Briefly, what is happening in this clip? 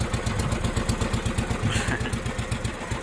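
Small engine of a motorized outrigger boat (bangka) running steadily under way.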